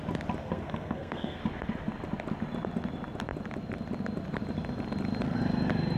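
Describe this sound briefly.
Steady wash of rain and water on a flooded street.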